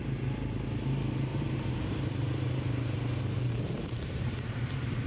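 ATV engine running steadily while riding along a road, with a haze of road and wind noise.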